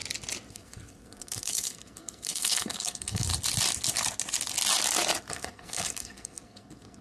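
Foil wrapper of a Pokémon trading card booster pack crinkling and tearing as it is ripped open and the cards are pulled out: a run of sharp rustles starting after about a second and dying away near the end.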